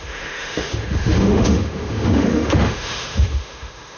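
Kitchen drawer and cabinet door being handled: a low sliding rumble, then a sharp knock about three-quarters of the way through as a cabinet door is opened.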